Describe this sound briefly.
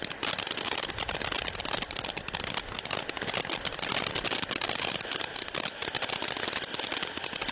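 Two small ground firework fountains hissing as they spray sparks. The first flares up suddenly.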